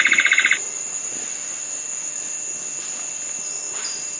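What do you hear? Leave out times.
Plumbeous antbirds, a female and a male, duetting.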